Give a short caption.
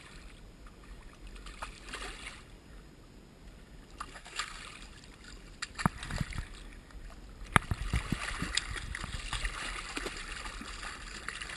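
A hooked steelhead thrashing at the surface of shallow creek water as it is landed by hand, with splashing and water slosh. There are scattered short knocks and sloshes early on.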